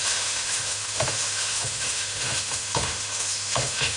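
Washed, drained rice and chicken pieces sizzling as they are stir-fried in a nonstick pot, with a few short scrapes and knocks of the spatula against the pot, the loudest about two and a half seconds in.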